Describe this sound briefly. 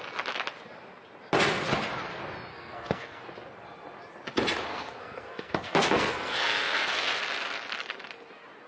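Aerial fireworks shells bursting.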